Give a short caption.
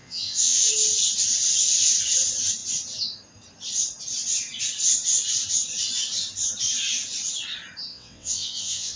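Sliced onions sizzling in hot oil in a wok.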